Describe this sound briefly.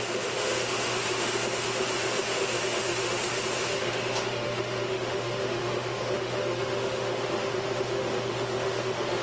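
1968 Kenmore top-loading washer agitating a load of clothes in water, a steady machine hum.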